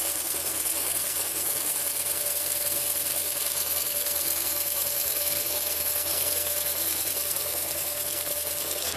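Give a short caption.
Handheld fiber laser welder running a weld bead on stainless steel plate.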